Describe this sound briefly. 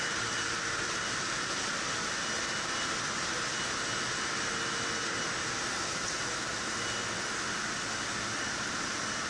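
Steady industrial machinery noise in a copper tube plant: a continuous hiss-like rush with a faint high whine, unchanging throughout.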